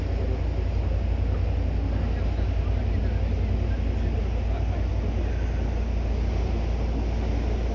Maastricht, Pays-Bas - Sint-Servaas bridge
A long quiet walk on the Sint-Servaas bridge. At the beginning, I'm walking along the hundred bikes. After, as three barges are passing on the Maas river, the bridge is elevating. Bikes must drive on a narrow metallic footbridge. Boats passes, two are producing big engine noise, it's the third time I spot the Puccini from Remich, Luxemburg. When the bridge descends back, the barrier produces a specific sound to Maastricht.